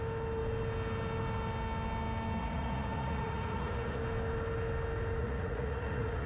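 A small drone's electric motors and propellers whining at a steady pitch, heard from the drone's own onboard camera, with wind rumbling on the microphone.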